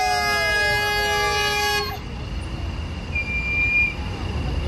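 A passing car's horn is held in one long blast that cuts off suddenly about two seconds in, with whooping shouts sliding down in pitch over it. After that there is traffic going by and a brief high beep near the middle.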